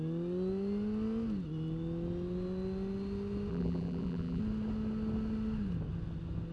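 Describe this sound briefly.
Motorcycle engine pulling away from a stop.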